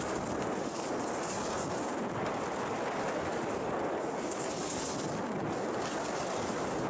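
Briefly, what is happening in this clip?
Steady rushing noise of wind over the microphone mixed with telemark skis hissing and scraping on snow during a fast downhill run.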